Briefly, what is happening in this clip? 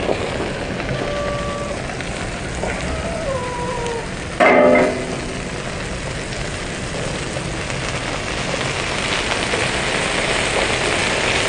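Spatchcocked chicken and sliced potatoes sizzling on a hot flat cooking stone over a fire.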